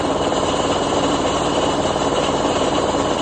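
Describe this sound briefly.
Old Compak belt-driven air compressor running steadily with a fast even pulsing, building tank pressure painfully slowly. Most of the noise comes from the electric motor's completely shot bearings, and the belts are slipping on a worn pulley.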